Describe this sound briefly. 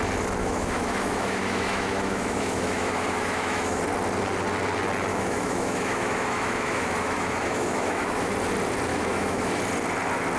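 Goodyear airship's propeller engines running steadily.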